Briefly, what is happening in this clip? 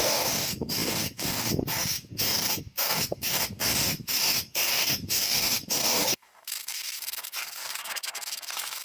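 Gravity-feed paint spray gun spraying in many short passes, its loud hiss broken by brief gaps each time the trigger is let go, with a lower rumble beneath it.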